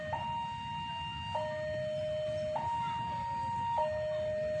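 Railway level-crossing warning alarm sounding a two-tone signal, switching between a low and a high tone about every 1.2 seconds. It warns that a train is approaching the closed crossing. Under it is a steady low rumble of traffic and engines.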